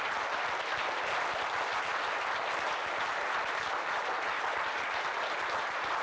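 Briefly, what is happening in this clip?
An audience applauding: many people clapping steadily and without a break.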